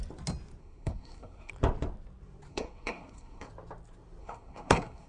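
Scattered light clicks and knocks over a low rumble, with one sharper, louder knock about four and a half seconds in.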